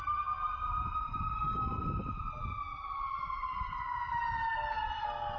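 Emergency vehicle siren: one long tone that rises a little and then slowly falls in pitch, over a low traffic rumble. It cuts off abruptly near the end.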